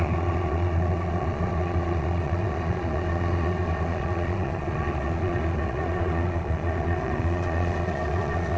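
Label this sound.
locomotive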